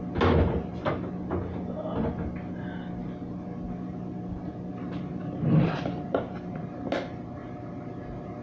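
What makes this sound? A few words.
refrigerator items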